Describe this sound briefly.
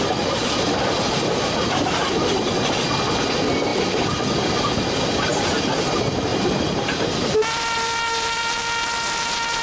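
Steam locomotive working a train, heard from the cab side: steady running noise with wheels clicking over the rail joints.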